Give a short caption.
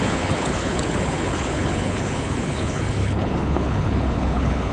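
Steady outdoor background noise, a low rumble with a hiss over it.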